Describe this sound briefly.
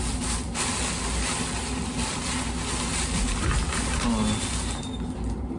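A paper takeout bag and napkins rustled and handled in irregular bursts while a man rummages for a piece of fried chicken, over a steady low background hum.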